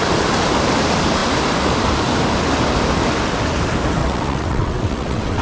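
Sea surf surging and washing over rocks in a steady wash of noise.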